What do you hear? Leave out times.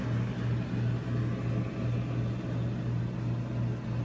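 Steady low hum with a slight regular waver, from the trailer's air conditioner running.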